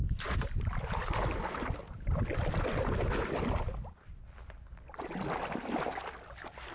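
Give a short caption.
Shallow muddy water sloshing and splashing in irregular swells as someone wades through it and sweeps a hand net.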